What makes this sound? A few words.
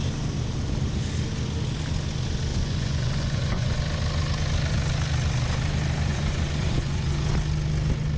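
car engine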